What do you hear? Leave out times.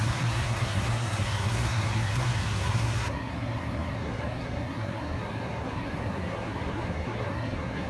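Hot oil sizzling in a wok with samosas frying in it, with scattered crackles and pops of spitting oil over a steady low hum.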